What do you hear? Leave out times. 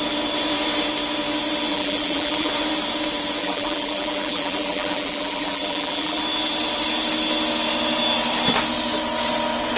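DC lift-arc TIG arc from a Lincoln Power MIG 360MP burning on 3/16-inch steel plate, a steady hum.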